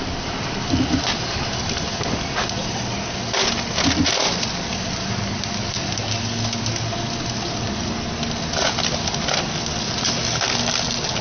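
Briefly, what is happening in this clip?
Bacon sizzling on a hot foil-lined tray on a grill, a steady hiss that grows gradually louder, with sharp crackles now and then.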